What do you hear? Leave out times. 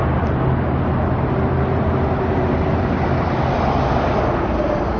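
Motor vehicle engine running with a steady low drone, under a wash of road traffic.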